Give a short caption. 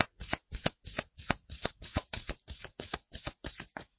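A deck of tarot cards being shuffled by hand.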